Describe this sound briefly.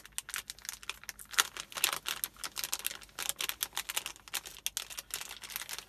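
Thin plastic anti-static bag crinkling as it is handled and opened and a circuit board is pulled out of it.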